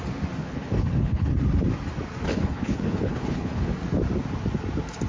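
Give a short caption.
Hands knock and clunk the plastic carburetor and fuel tank back into place on a small Briggs & Stratton mower engine.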